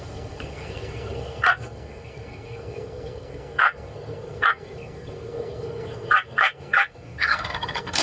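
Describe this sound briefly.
Wild turkey gobbler gobbling repeatedly in short, loud calls.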